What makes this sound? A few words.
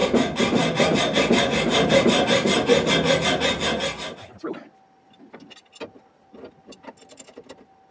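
hacksaw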